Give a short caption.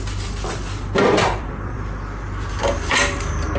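About five separate knocks and clunks of hard plastic as a dish soap bottle and a plastic fridge drawer are handled over a stainless steel sink.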